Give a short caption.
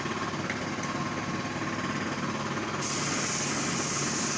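Steady hiss of a compressed-air spray gun spraying spray-chrome solutions onto a steel wheel rim, over the continuous running of an air compressor.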